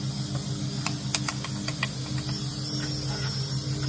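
Epsom salt poured from a plastic measuring cup into a plastic pump-sprayer tank: a scatter of light clicks and taps of crystals and cup against the plastic, over a steady low hum.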